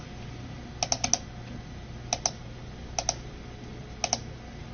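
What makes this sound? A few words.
clicking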